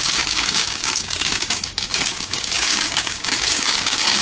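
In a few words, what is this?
plastic packaging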